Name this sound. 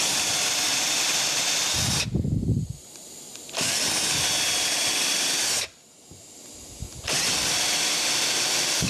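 drill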